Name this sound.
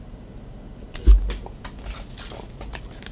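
trading cards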